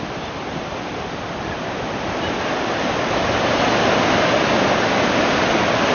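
Small ocean waves breaking and washing up a sandy beach: a steady surf hiss that grows gradually louder. Near the end the sound drops out for an instant, then wind rumbles on the microphone.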